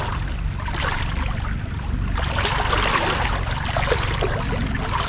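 Small waves lapping and splashing against shoreline rocks, a steady crackling wash, with a low rumble of wind on the microphone.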